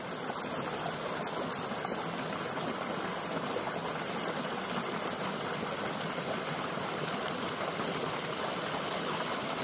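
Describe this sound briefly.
A small woodland stream running over rocks in a short cascade.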